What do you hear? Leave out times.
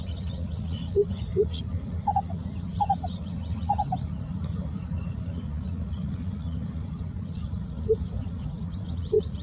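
Lesser coucal calling.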